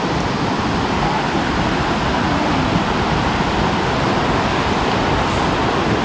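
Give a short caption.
Rocky forest stream rushing over boulders and small rapids: a steady, even rush of water that grows slightly louder.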